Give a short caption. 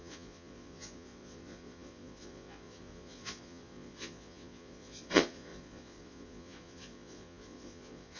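Fireplace fire crackling: irregular sharp pops and snaps over a faint hiss.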